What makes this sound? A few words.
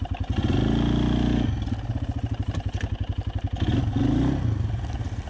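ATV engine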